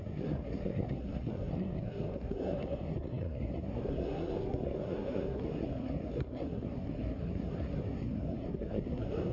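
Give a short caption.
Steady rush of wind on the microphone of a camera worn by a skier running downhill, mixed with the hiss of skis over groomed snow.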